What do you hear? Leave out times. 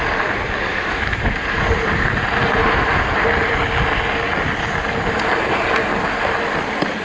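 Mountain bike riding fast over a rough dirt and gravel trail: knobby tyres rolling over loose ground with many small rattles and knocks from the bike, and wind rushing over the action camera's microphone.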